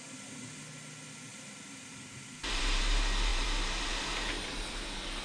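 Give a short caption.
Hot-air heat gun blowing steadily while a small chip is reflowed onto a circuit board.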